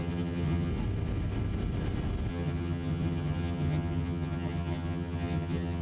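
Cabin noise of a Boeing 737-800 rolling down the runway for take-off: a loud, steady low rumble from the CFM56 engines and the wheels on the runway, with a faint steady whine above it.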